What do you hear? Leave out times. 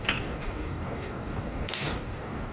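Cooked snow crab legs being cracked and snapped apart by hand, close to the microphone.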